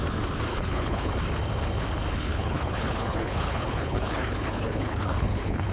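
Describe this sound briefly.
Motorcycle riding along at steady speed: wind rush on the microphone over a steady low engine drone.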